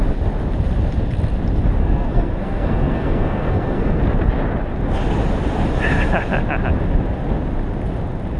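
Wind buffeting the microphone of a bike-mounted camera and tyres rumbling on a dirt track as a bicycle rides along at speed. About six seconds in there is a brief high-pitched chatter.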